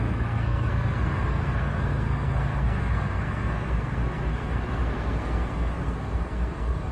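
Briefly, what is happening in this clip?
BNSF GE C44-9W diesel locomotive engine running under power as it leads a train slowly through the yard.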